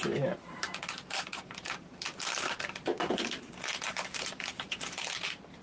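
Crinkling and crackling of a metallised foil anti-static bag being handled and opened, an irregular run of sharp crackles.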